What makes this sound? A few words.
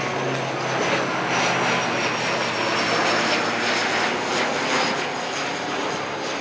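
train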